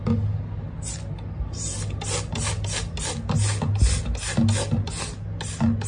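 Trigger spray bottle pumped over and over, each squeeze a short hiss, about three a second, as foaming cleaner is sprayed onto a sink drain strainer.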